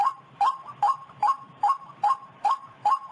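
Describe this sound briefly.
White-breasted waterhen calling.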